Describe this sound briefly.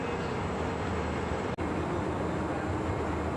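A ship's electro-hydraulic steering gear running: its electric-motor-driven hydraulic pumps make a loud, steady mechanical noise with a constant hum.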